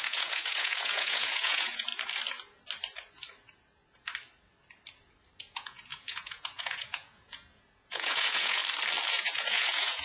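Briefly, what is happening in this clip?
Clear plastic toy wrappers being crinkled and torn open by hand: stretches of crackling with sharp clicks, stopping and starting throughout.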